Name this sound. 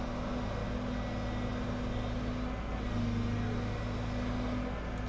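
excavator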